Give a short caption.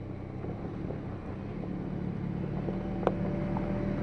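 Nissan Patrol GU four-wheel drive's engine running at steady low revs as it crawls over loose rock, getting steadily louder as it approaches. Rocks crunch and knock under the tyres.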